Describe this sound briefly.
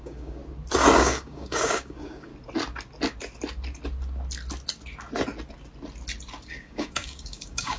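Close-up mouth sounds of chewing grilled chicken skin, with many small wet clicks.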